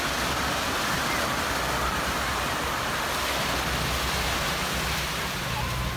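Small waves breaking and washing up a sandy shore, a steady sound of surf.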